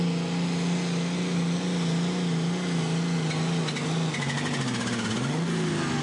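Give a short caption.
Ford pulling tractor's diesel engine at full throttle, dragging a weight-transfer pulling sled: a loud, steady high-revving drone.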